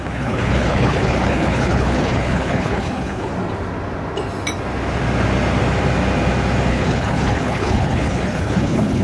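Heavy diesel machinery running steadily, a continuous low engine drone, with a couple of short clicks about halfway through.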